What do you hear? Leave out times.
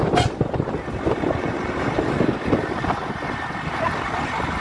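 A bus on the move: engine and road noise heard from a passenger seat by the window, with wind on the microphone and irregular low knocks and rumble.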